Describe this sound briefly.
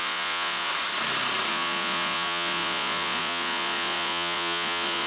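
Electric drill motor running steadily, driving an end mill in an ER20 collet toolpost fixture as it mills a slot in 316 stainless steel bar on a lathe.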